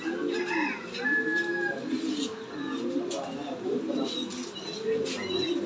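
Domestic pigeons cooing in a loft: many overlapping low coos that rise and fall, with a few short higher chirps and faint clicks among them.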